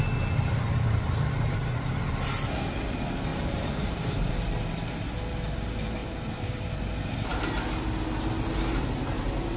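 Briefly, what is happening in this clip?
Heavy-haul semi-truck pulling a loaded lowboy trailer up a slope.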